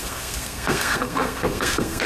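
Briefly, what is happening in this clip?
Irregular plastic knocks, clicks and scrapes: a flathead screwdriver prying at clips while the plastic fender liner and bumper cover of a 2016 Honda HR-V are pulled and flexed by hand.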